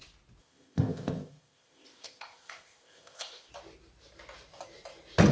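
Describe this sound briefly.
Cardboard packaging being handled: irregular rustling and scraping of the box, with a few sharp knocks, as a cordless chainsaw is lifted out of its box and set down on a wooden workbench.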